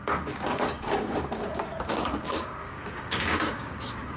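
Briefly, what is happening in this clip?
Metal forks and spoons clinking as they are laid one by one into a dishwasher's top cutlery tray: about ten separate, irregularly spaced clinks.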